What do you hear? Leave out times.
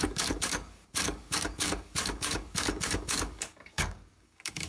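Hermes 2000 manual portable typewriter being typed on.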